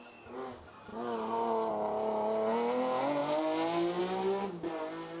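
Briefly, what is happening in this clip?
Hill-climb race car's engine at high revs, swelling loud as the car accelerates out of a hairpin and passes close by.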